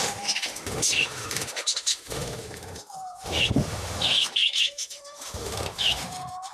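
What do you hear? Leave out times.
A flock of budgerigars chattering in quick high chirps and warbles, with wings flapping as birds fly about. A few dull thumps break in now and then.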